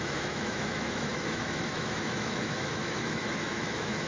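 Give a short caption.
Belt-driven rice mill machinery running steadily while milling dried paddy into rice, a loud continuous mechanical din with no pauses.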